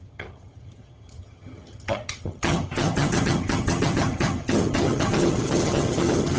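A 245-shot consumer firework cake firing. After a lull with a few single pops, the tubes launch from about two and a half seconds in, in a rapid run of shots and bursts in quick succession.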